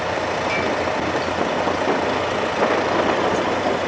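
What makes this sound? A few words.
vehicle engine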